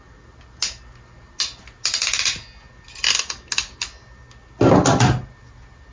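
Klein Tools ratcheting crimper clicking as its ratchet is worked on a blue insulated butt connector. There are a few single clicks, then a quick run of clicks about two seconds in, and a louder snap near the end as the crimp completes and the jaws release.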